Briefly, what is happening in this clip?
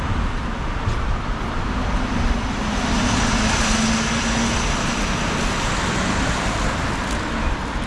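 Road traffic on the bridge roadway: a steady rush of passing vehicles.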